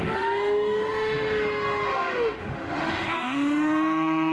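Cattle mooing loudly: two long moos, the first dropping in pitch as it ends about halfway through, the second starting after a short gap and held steady to the end.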